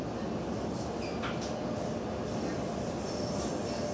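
Sydney Trains double-deck electric suburban train running past, a steady rumble of wheels on rail, with a faint steady whine coming in about three seconds in.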